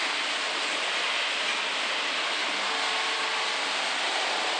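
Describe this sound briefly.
Fried 3D pellet snacks tumbling inside a rotating stainless-steel drum seasoning machine, a steady dry rattling rush.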